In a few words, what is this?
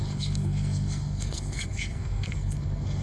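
drip line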